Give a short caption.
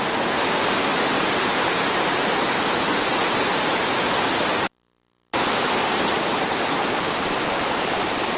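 Fast mountain river rushing over rocks in white water: a loud, steady, even rush.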